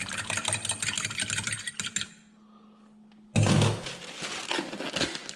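Rapid crackling clicks from fish-cleaning handling over a low steady hum. After a sudden cut about two-thirds of the way in, there is louder clattering and rustling as a wire rack and a plastic bag are handled in a stainless steel kitchen sink.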